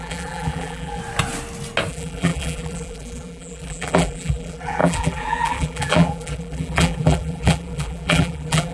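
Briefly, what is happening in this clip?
Wooden spoon knocking and scraping against an aluminium rice-cooker pot as cold leftover rice is broken up and stirred.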